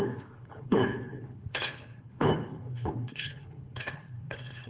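Metal spoon and serving plate clinking against glass bowls while crumbly ragi puttu is portioned out: a string of sharp, ringing clinks at an uneven pace.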